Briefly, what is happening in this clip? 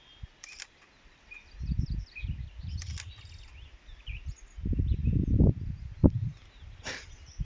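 Small songbirds singing repeated trills.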